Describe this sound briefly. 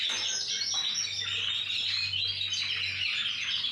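Several caged goldfinch-hybrid finches chirping and twittering without a break, their high calls overlapping densely.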